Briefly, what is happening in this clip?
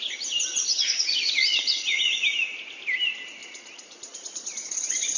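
A chorus of songbirds chirping and singing, many short quick notes and trills overlapping, with a high buzzy trill that swells up and fades away several times.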